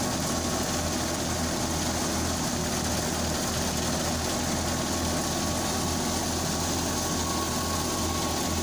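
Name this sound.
thresher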